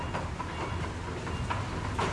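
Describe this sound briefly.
Bulldozer's diesel engine running steadily under load, with its steel crawler tracks clanking and squeaking.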